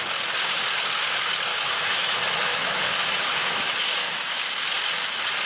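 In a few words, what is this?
combine harvester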